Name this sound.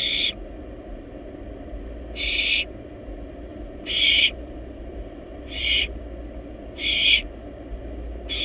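barn owl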